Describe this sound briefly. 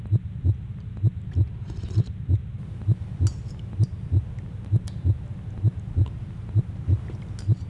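A steady heartbeat, low muffled thumps at an even pace, over a low hum.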